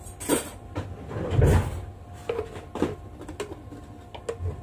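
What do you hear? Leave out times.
Clicks, knocks and brief rustling from a small baking-powder container being opened and handled.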